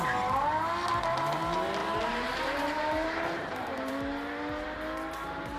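A Lamborghini and a sport motorcycle launching side by side in a drag race, their engines revving hard and rising in pitch through the gears, with a sharp drop at an upshift about three seconds in.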